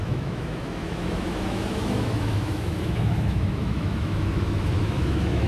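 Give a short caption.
Road traffic noise.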